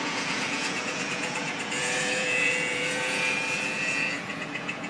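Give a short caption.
Distant road traffic heard from high above.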